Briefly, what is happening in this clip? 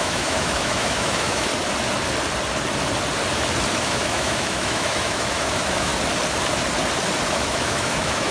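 Rushing water of a rocky river.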